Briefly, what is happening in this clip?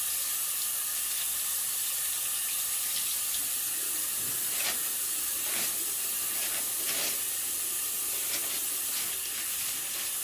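Tap water running steadily into a sink during handwashing.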